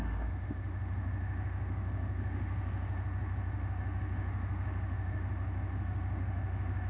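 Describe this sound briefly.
Heavy engine of a tracked armoured recovery vehicle running steadily, a deep even rumble.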